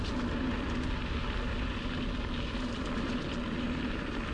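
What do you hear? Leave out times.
Steady rushing and rumble of a mountain bike being ridden along a dirt trail.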